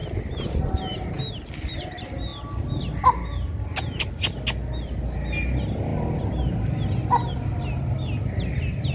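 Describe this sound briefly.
Aseel hen's chicks peeping over and over in thin, high notes, with a few short, lower clucks from the hen among them.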